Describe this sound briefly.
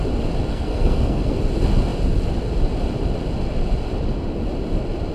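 Steady wind buffeting the microphone of an action camera carried through the air in paraglider flight.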